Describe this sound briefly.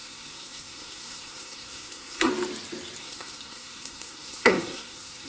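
Donut rings deep-frying in oil on low heat: a faint, steady sizzle.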